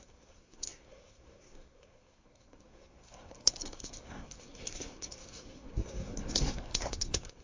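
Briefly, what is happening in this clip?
Chocolate Labrador and puppies romping: paws scuffling and pattering on grass and paving slabs.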